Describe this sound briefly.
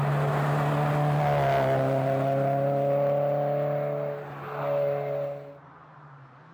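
Subaru Impreza rally car's turbocharged flat-four engine pulling hard up through the gears at full throttle, its note climbing and dropping back at each gear change, over and over.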